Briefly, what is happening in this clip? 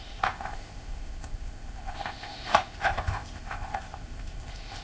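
Irregular small clicks and taps, with some light rustling, from hands working a wire onto a solid-state relay's screw terminal inside a plastic project box.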